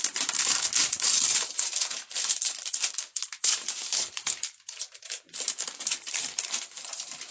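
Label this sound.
plastic bag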